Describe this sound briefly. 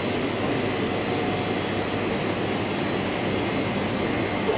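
Twin-screw plastic sheet extrusion line running.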